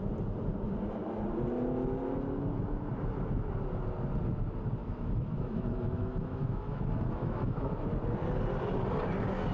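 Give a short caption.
McLaren MP4-12C GT3 race car's twin-turbo V8 accelerating, its engine note rising through the gears.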